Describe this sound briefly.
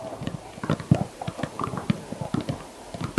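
Footballs being kicked and touched by several players on artificial turf, an irregular stream of short thuds, with people talking in the background.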